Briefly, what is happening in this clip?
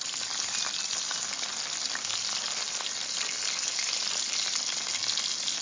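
Battered chicken pieces deep-frying in hot oil in a wok.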